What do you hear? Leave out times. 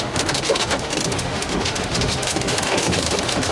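Heavy rain and hail pelting a car in a severe thunderstorm: a loud, steady hiss.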